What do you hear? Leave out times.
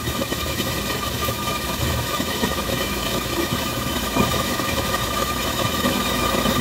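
Steady mechanical hum with several faint, even high tones running through it.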